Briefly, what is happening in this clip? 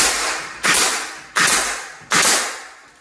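Wooden shims being tapped into the gap between a door's hinge-side jamb and the wall framing: a couple of light taps.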